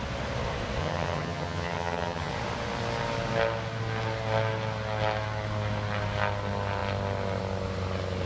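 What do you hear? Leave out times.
Pitts biplane's piston engine and propeller droning as the plane flies aerobatics.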